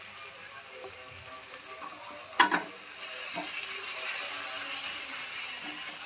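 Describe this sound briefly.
Tomatoes and onions sizzling in oil in a metal kadai, the tomato-onion masala for palak dal, with a steady hiss.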